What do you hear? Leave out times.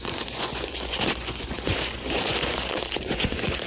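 Plastic packaging crinkling and rustling as a poly mailer is cut open and handled and clear zip-top plastic bags are pulled out, with a few sharp crackles.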